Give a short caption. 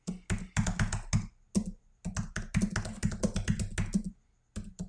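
Typing on a computer keyboard, in quick runs of keystrokes broken by short pauses.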